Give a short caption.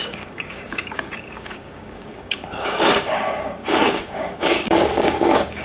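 Close-miked eating sounds: light chewing.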